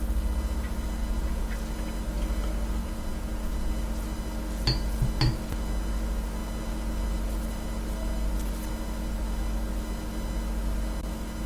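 Steady low electrical hum of a quiet room, with two light clinks about halfway through, half a second apart, amid the small handling sounds of watercolour painting.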